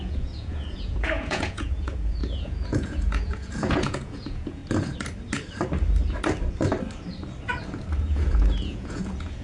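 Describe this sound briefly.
Clicks, taps and rustles of stiff electrical wires being handled around a plastic contactor.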